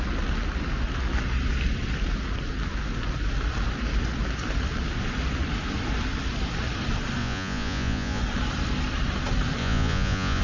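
Steady hiss of light rain, with a low rumble underneath that grows a little louder near the end.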